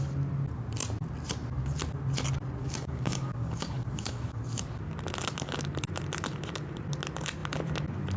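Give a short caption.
Clear plastic snack pouches crinkling as they are handled and pulled open, close to the microphone, with many short, sharp clicks from small plastic snap-lock containers and their lids.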